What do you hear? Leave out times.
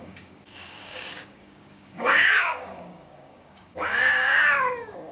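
Angry cat yowling: three long yowls, each falling in pitch.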